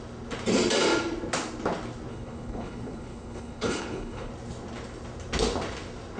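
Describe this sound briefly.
Kitchen clatter: scattered knocks, clinks and thuds of dishes and containers being handled.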